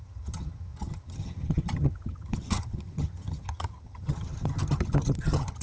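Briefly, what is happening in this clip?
Irregular knocks, thumps and rustling from a clear plastic food container being handled and the camera being bumped and moved around it.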